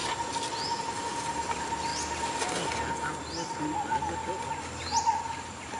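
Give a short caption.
A bird's call.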